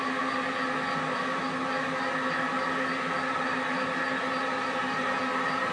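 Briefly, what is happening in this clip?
A steady machine hum made of several held tones, unchanging in level, with a faint even high-pitched chirping over it.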